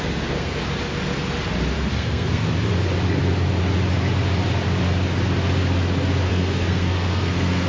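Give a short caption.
Harbour ferry's engines droning steadily under the rush of its wake and wind on the microphone.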